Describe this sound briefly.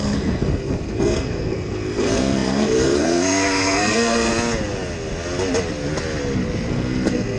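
Yamaha YZ465G two-stroke single-cylinder motocross engine heard from on board under race riding, its pitch climbing and dropping again and again as the throttle opens and closes through the gears.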